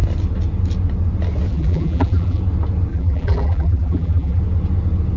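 Roadtrek camper van's engine idling while stopped, heard from inside the cab as a steady low rumble, with a few faint ticks.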